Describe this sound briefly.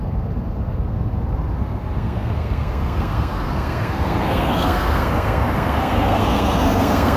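Road traffic noise: a steady wash of tyre and engine sound from passing vehicles.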